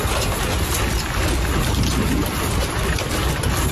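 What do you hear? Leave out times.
Charter fishing boat's engine running with a steady low rumble, mixed with wind buffeting the microphone.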